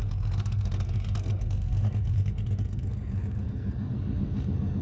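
A car engine idling close by, a steady low rumble.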